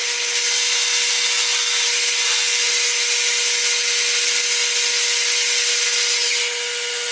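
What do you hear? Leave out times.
Metal lathe turning down the outside diameter of a metal bar: a steady whine from the running lathe with the hiss of the cutting tool.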